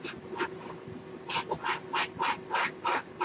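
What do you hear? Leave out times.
A cat scratching litter in a litter box, raking it in quick, uneven strokes to cover its waste.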